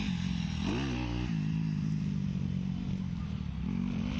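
Dirt bike engine running at low revs close by, with a quick blip of the throttle about a second in.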